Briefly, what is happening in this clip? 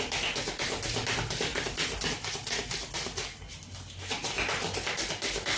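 A deck of oracle cards being shuffled by hand: long runs of rapid, crisp card clicks, broken by two short pauses.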